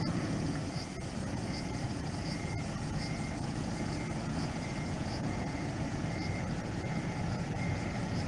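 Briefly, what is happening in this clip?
Large diesel tour coach running and maneuvering at low speed.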